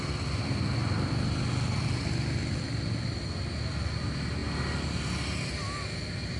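Steady low outdoor rumble with a thin, steady high-pitched whine over it, and one faint short chirp about five and a half seconds in.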